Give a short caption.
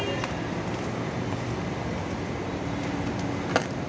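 Steady low outdoor rumble with no speech.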